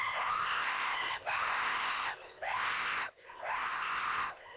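Loud, heavily distorted screaming and shouting voices in bursts of about a second, with short breaks between them.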